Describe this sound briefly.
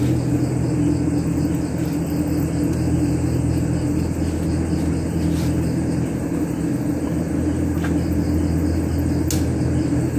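A steady low mechanical hum, like a motor running, with a few steady tones in it, and insects chirping faintly high above it. A few faint clicks come and go.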